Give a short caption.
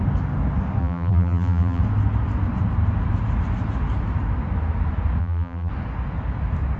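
A hand saw cutting through a wooden pole resting on a stump, in steady continuous strokes, trimming the pole to length.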